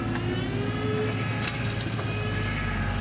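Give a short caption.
Excavator-mounted hydraulic flail mulching head running and cutting grass over the JCB excavator's engine: a steady low hum with a whine that rises and falls in pitch, and scattered crackles from the cut material.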